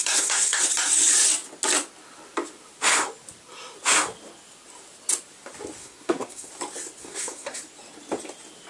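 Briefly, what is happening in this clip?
A brush scrubbing dust off the key contact strips and circuit board of an opened Casio keyboard.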